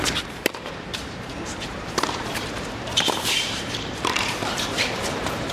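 Tennis rally: a run of sharp, irregularly spaced racket strikes and ball bounces over a steady background hiss.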